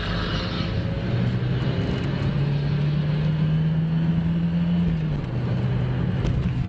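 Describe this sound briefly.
A vehicle engine running steadily, heard from inside a car cabin.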